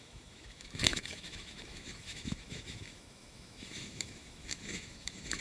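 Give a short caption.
Handling noise close to the microphone: scattered clicks, knocks and rustles.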